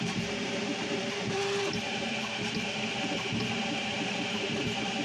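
Original Prusa Mini 3D printer at work: its stepper motors whirring in changing tones as the print head moves, over a steady hiss, with a brief louder whine about a second in.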